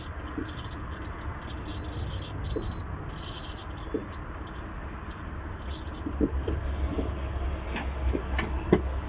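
A multimeter probe scratching against a power cable's earth conductor while the meter's continuity buzzer stutters on and off in short high crackles, showing contact on the earth wire. In the second half come several sharp clicks and knocks as the leads and cable are handled.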